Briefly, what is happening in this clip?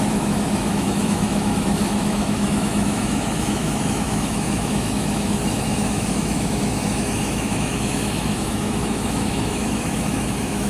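New Holland wheat combine harvester running steadily while cutting alfalfa, heard from the operator's position: a constant low engine hum under a noisy machinery wash.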